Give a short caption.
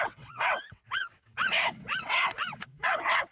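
German hunt terrier (Jagdterrier) barking hard and fast at a fox in its earth, in rapid bouts with short pauses between them.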